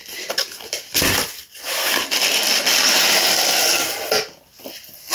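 Cardboard mailer box being opened by hand. There is a sharp crack about a second in, then a couple of seconds of rasping, tearing cardboard as the lid is worked loose and pulled up, a snap as it comes free, and a few light taps.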